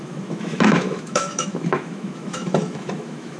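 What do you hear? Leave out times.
Scattered clicks and knocks.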